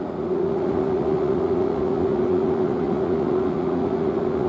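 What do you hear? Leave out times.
EF81 electric locomotive standing with its auxiliary machinery running.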